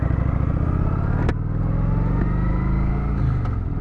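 Cruiser motorcycle engine running under way as the bike accelerates, its pitch climbing steadily and dipping briefly near the end. A sharp click about one and a half seconds in.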